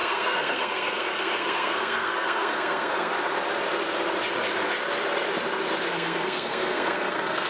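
Mini wood lathe running steadily while its cutter scrapes a spinning wooden blank into a bead, a rasping wood-cutting sound over the machine's hum. The scraping grows more uneven about three seconds in.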